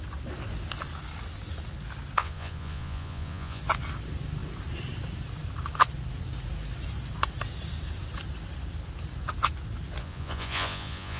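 Insects droning steadily at a high pitch, with a short chirp repeating about once a second, over a low outdoor rumble. Scattered sharp clicks and rustles come through, the loudest about six seconds in.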